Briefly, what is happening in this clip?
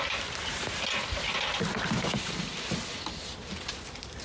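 Irregular rustling, scraping and light knocks from a person climbing a ladder and handling fir branches and a cardboard box.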